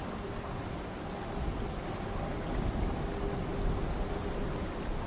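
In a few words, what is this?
thunderstorm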